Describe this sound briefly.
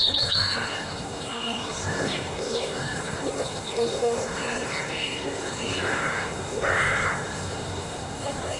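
A low rumble of ambient noise fades out.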